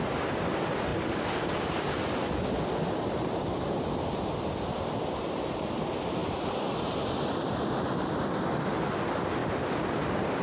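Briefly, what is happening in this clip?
Ocean surf breaking and washing up a sandy beach, with wind buffeting the microphone.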